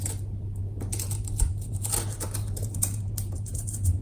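Plastic spudger prying a heat-softened, glued plastic cover strip off an all-in-one computer's frame: irregular small clicks and ticks of plastic working against plastic, over a low steady hum.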